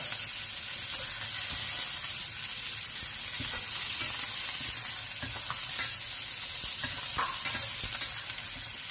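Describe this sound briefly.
Celery and garlic sizzling as they are stir-fried in a stainless steel wok.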